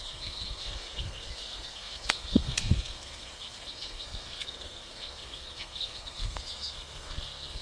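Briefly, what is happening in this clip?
Small birds chirping and twittering steadily in the background.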